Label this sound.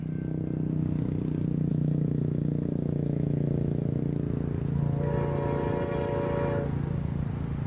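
train horn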